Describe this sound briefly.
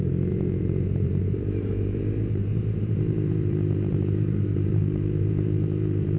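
Yamaha Vixion R's 155 cc single-cylinder engine running at a steady, moderate speed while the motorcycle is ridden along a rough road.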